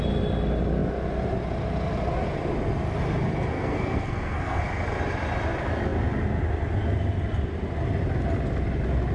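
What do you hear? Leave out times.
Riding a scooter through city traffic: a steady low rumble of the scooter's small engine with road and wind noise, other traffic around it, and a couple of brief horn toots.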